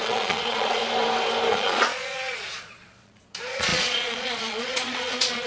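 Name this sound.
stick blender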